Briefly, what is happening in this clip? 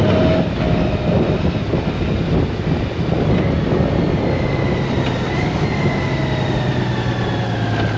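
Honda Gold Wing motorcycle running on the road with steady engine and road noise.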